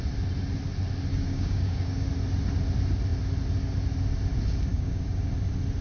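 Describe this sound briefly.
Steady low rumble of a moving train heard from inside the carriage, with a constant hum running under it.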